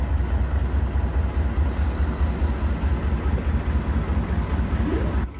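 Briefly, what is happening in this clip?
Pakistan Railways AGE-30 diesel-electric locomotive's engine running with a steady low hum as it moves slowly past.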